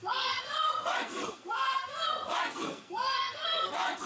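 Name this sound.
chanting group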